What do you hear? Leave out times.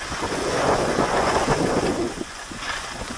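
Wind rushing over the camera microphone during a downhill ski run, mixed with skis hissing and scraping over packed, groomed snow.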